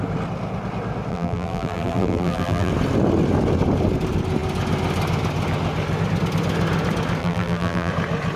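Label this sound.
diesel engine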